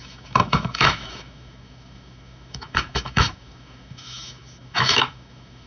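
Cardstock and craft tools being handled on a craft mat: a few light taps and clacks, the sharpest about a second in, two more about halfway, and a short papery rustle near the end.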